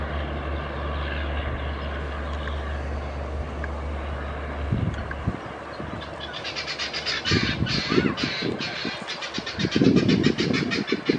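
Passenger train running on a curve behind a diesel locomotive, heard at a distance: a low, steady drone that cuts out suddenly about halfway, then a rapid, even clatter that continues to the end, mixed with irregular low thumps.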